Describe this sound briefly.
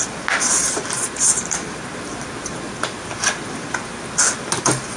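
Glossy paper sheet sliding and rustling on a cutting mat while a steel ruler is moved and set down.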